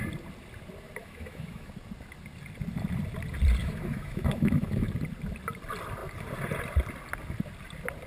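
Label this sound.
underwater water noise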